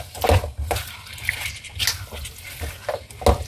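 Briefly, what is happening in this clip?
Silicone spatula stirring and scraping beef pieces in masala around a metal pan while they fry.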